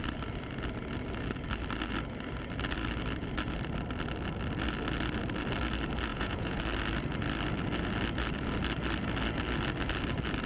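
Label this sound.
wind noise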